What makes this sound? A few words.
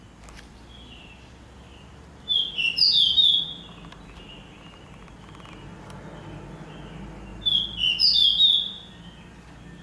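songbird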